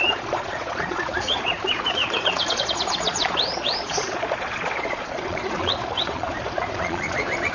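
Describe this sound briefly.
Domestic canary singing, phrase after phrase of fast repeated trills and chirps, over a steady trickle of running water.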